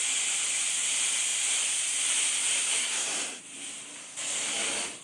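Truck-mounted hot water extraction carpet wand running with a steady, loud rushing hiss as it is worked over a spot in the carpet. The hiss drops away briefly twice near the end.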